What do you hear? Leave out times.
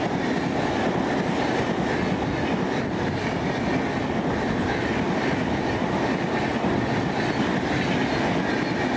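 EMD WDG-4 diesel locomotive sounding its multi-tone horn as it passes at speed: two long blasts.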